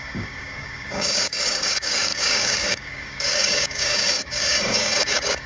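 Hand-held turning tool cutting into a small wooden piece spinning on a wood lathe: a hissing scrape that starts about a second in and comes in bursts with short pauses, over the running lathe.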